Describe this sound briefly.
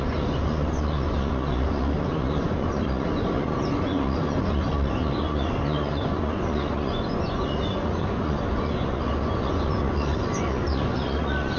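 Distant, steady rumble of a Boeing KC-135R Stratotanker's CFM56 turbofan engines as it lands and rolls out, with a faint steady whine. Small birds chirp over it.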